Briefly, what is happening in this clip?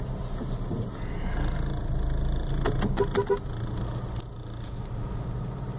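Car engine and road noise heard from inside the cabin, a steady low rumble, with a few short knocks and rattles.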